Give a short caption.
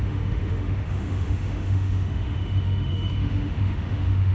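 Mizushima Rinkai Railway MRT300-series diesel railcar running as it rolls slowly through the freight yard, a steady low engine hum.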